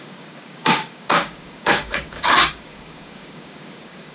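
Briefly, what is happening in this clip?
Sharp clicks and knocks of roof rail parts being handled and set against a vehicle's hardtop.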